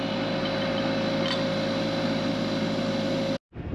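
Steady engine hum with a constant tone, and a single sharp knock like a hammer blow about one and a half seconds in; the sound cuts off suddenly near the end.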